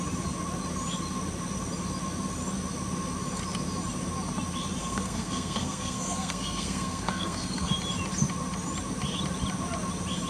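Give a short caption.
Outdoor ambience of small birds: many short, faint chirps scattered through it.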